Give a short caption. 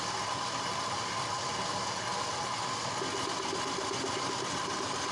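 Stand mixer motor running steadily, its wire whisk beating cream to a semi-whipped stage.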